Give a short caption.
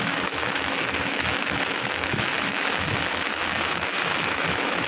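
Heavy rain falling steadily on a flooded paddy field's standing water, with a tractor's diesel engine running faintly beneath it.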